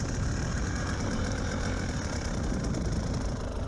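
Enduro dirt bike engine running while riding over a rough dirt track, easing off slightly near the end.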